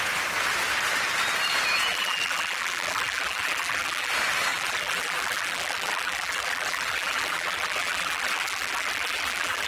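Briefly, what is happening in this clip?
Large audience applauding steadily, a sustained ovation at the close of a performance.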